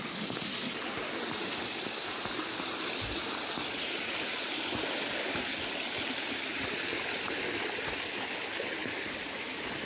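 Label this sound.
stream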